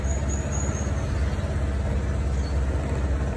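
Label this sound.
scooter engine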